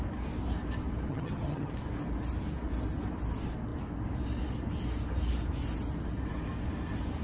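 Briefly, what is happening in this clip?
Foam brush wiping a coat over a walnut and epoxy resin sign: a series of faint, soft rubbing strokes over a low steady hum.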